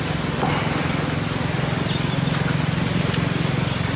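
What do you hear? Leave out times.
Light rain falling outdoors.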